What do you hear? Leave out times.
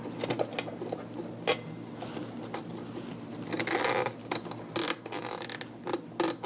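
Hands handling power-supply wires and a plastic cable tie: scattered light clicks and rustles.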